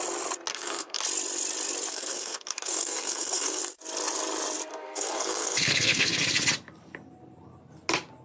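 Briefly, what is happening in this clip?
A small wooden star being hand-sanded with abrasive paper in repeated rasping strokes.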